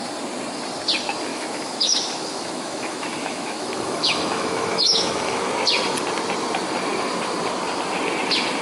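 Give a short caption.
Eurasian tree sparrows chirping: short, faint single chirps.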